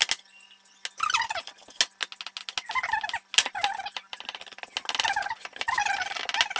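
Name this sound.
whining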